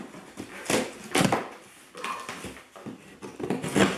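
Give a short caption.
Packing tape being slit and ripped off a large cardboard shipping box, with cardboard scraping, in about ten short, irregular ripping strokes.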